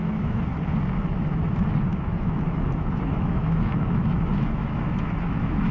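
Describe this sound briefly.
Steady low wind rumble and tyre noise from riding an MS Energy X10 electric scooter, with a faint motor whine that rises and falls a few times as the speed changes, and a few light knocks from bumps in the road.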